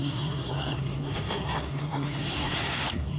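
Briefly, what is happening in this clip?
Close-miked pizza eating.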